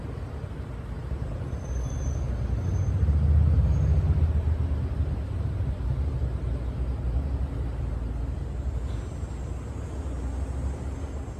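Low rumble of a motor vehicle's engine and road noise, swelling about four seconds in and then easing back.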